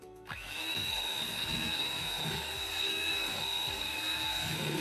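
Electric hand mixer switching on about half a second in, its motor rising quickly to a steady high whine as the beaters whip cream cheese and butter frosting in a plastic bowl.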